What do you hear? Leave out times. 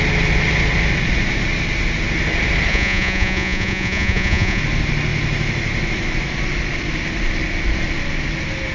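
Mercedes-Benz O 405 N city bus's rear engine idling steadily while the bus stands still, with a steady hiss above the low engine note.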